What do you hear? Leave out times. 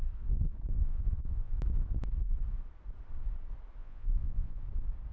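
Loud wind buffeting on the microphone: a heavy low rumble that surges and dips like gusts.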